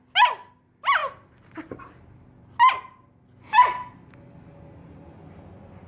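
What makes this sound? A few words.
dog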